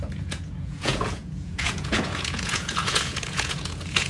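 Foil wrappers of NBA Hoops trading-card packs crinkling as a handful of packs is picked up and shuffled in the hands, a brief rustle about a second in, then steady crinkling from about two seconds in.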